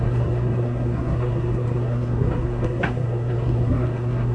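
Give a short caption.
Clothes dryer running with a steady low hum from its motor and drum.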